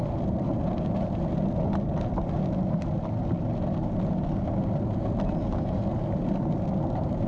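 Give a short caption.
Steady rolling rumble of a gravel bike's tyres on a gravel trail, with wind noise on the microphone and a few faint ticks scattered through.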